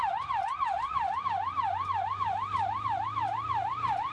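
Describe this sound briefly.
Hungarian ambulance siren heard from inside the cab.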